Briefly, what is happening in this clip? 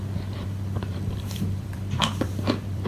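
Dry, chalky starch chunks crunching in short, scattered crisp crunches.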